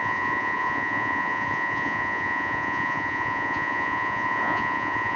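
Thermomix food processor running at speed 4, a steady motor whine with two strong tones, its blade mixing a thick dough of cake and mascarpone while a spatula is worked through the lid opening. It stops abruptly at the very end.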